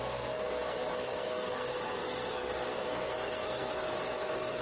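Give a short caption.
BCM2030D CNC router spindle cutting a wood panel: a steady machine whine with cutting hiss.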